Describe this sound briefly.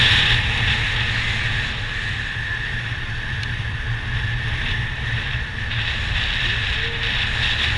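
A motorbike riding along a street.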